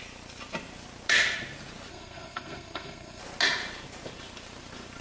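Three sharp clinks of a hand tool knocked or set down against a loose tractor cab-door glass pane, each with a short ringing tail. The first, about a second in, is the loudest, and fainter ticks fall between them.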